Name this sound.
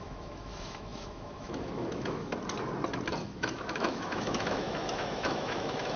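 chain hoist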